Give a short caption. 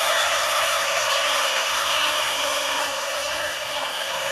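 Mini hexacopter's six brushless motors and carbon-fibre props hovering in GPS position hold.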